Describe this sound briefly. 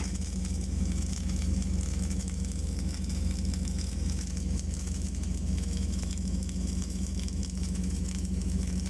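Wire-feed welding arc on a steel pipeline joint, its torch carried around the pipe by an automatic orbital welding carriage: a steady, unbroken sizzling crackle, with a steady low hum underneath.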